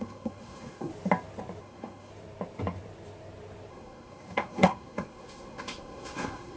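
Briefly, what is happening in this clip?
Metal air-filter housing of a Trabant 601 engine being handled and fitted: scattered knocks and clicks.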